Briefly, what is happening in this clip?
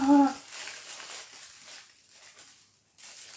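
Plastic wrapper crinkling and rustling as a small toy accessory is unwrapped by hand.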